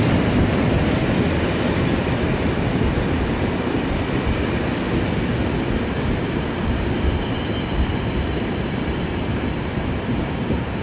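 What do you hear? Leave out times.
A passenger train hauled by an EP07 electric locomotive pulls into the station.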